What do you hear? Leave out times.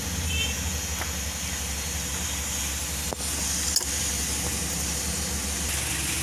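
Steady low engine-like hum in the background, with a few light sharp clicks as a flat screwdriver pries plastic clip locks off a timing belt cover.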